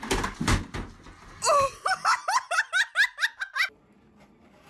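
A person laughing: a couple of breathy bursts, then a quick run of short, high-pitched 'ha' sounds that stops about four seconds in.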